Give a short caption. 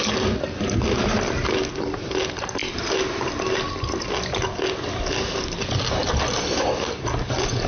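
Two people eating rice by hand: wet chewing and lip smacks, with the squelch of rice and gravy being squeezed between fingers, making many small irregular clicks.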